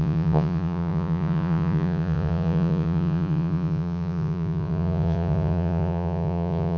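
Suzuki GSX-R inline-four sportbike engine heard from the rider's seat at a steady cruise, over wind rush. The engine note sinks a little in pitch partway through, with a brief dip about five seconds in.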